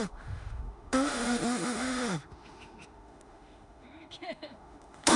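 A man's disgusted non-word vocal noises after tasting salt from a rock. There is a short grunt at the start, then a longer raspy, noisy vocal sound about a second in, and a sharp exclamation falling in pitch near the end.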